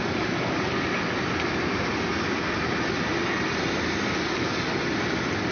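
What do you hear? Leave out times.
Electric bone crusher running under load, grinding fish with its bones and forcing the paste out through the plate: a steady, loud mechanical grinding noise with a clattering edge.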